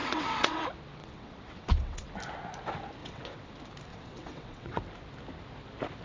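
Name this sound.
PEX expander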